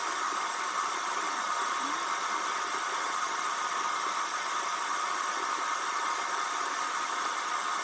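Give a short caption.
Steady hiss with a faint hum, unchanging throughout.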